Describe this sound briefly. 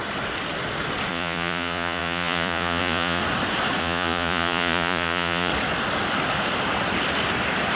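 Ocean surf washing through the shallows.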